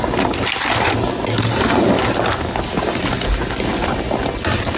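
A spatula stirring fried pakoras through thick karhi in a stainless steel saucepan: a steady wet stirring and scraping, with a couple of sharp clicks of the spatula against the pot.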